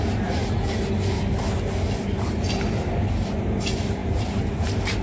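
Paintbrush strokes scrubbing paint onto a rough brick wall: a run of short scratchy rubs, about two or three a second, over a steady low rumble.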